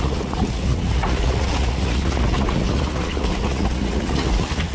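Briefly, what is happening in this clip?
Wind buffeting the microphone over the low rumble of an electric-assist mountain bike riding a trail, with scattered clicks and rattles.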